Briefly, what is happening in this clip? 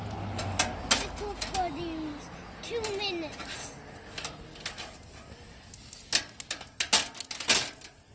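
Wood fire burning high in a barbecue grill, a steady rushing noise of flames, with birds chirping over it now and then.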